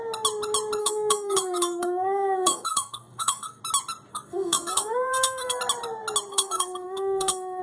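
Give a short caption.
A squeaky toy squeaking over and over in quick, sharp squeaks.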